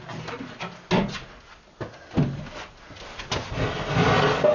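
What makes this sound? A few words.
cordless drill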